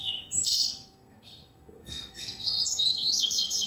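Caged double-collared seedeater (coleiro) singing a rapid run of clipped, high notes. A phrase ends just after the start and a short burst follows about half a second in. After a pause of about a second, a longer, denser run fills the last two seconds.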